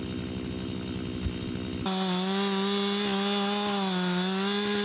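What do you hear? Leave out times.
Two-stroke chainsaw engine running.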